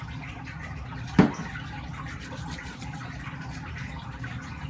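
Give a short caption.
A plastic Johnson's baby lotion bottle being handled, over a steady room hiss.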